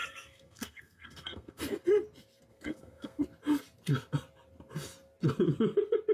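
A man's wordless vocal sounds while eating, in short bursts, with a quick run of voiced pulses near the end. Underneath is a faint steady hum.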